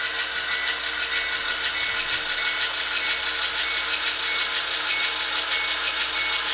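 An HO-scale Norfolk Southern GP40-2 model locomotive's Tsunami sound decoder plays a diesel engine sound through the model's small speaker, steady with a faint even beat, while the locomotive creeps along the track toward the cars it will couple to.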